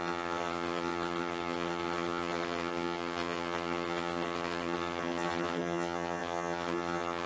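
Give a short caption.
Hydraulic power pack driving an H-beam hydraulic pile extractor, running as a steady machine drone of several tones.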